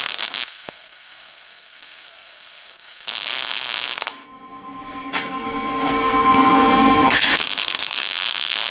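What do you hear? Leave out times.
Wire-feed (MIG) welder arc crackling as steel bars are tack-welded together, in three runs.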